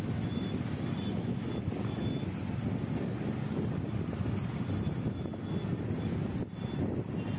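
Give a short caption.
Steady rush of wind buffeting the microphone on a moving motorcycle, over the noise of the bike running along the road.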